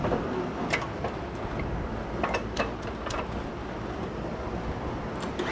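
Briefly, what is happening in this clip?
Steel transformer cores from HID light ballasts being broken apart for their copper: repeated sharp cracks and bangs as the welds break, loud throughout.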